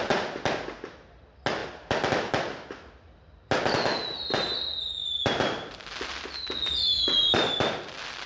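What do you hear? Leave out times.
Fireworks going off in quick succession.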